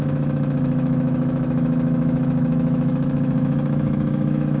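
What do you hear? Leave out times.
International 9400 heavy truck's diesel engine running steadily under load, heard from inside the cab.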